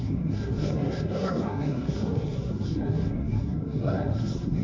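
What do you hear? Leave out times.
A woman speaking into a handheld microphone, indistinct at a distance, over a steady low hum.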